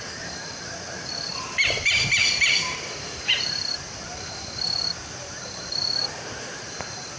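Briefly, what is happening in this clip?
Southern lapwings (quero-quero) calling: bursts of rapid, repeated shrill calls that come and go several times.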